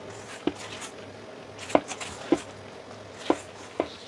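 Silicone spatula stirring flour into a wet dough mix in a stainless steel bowl, with a faint rustle and about six irregular sharp knocks of the spatula against the bowl.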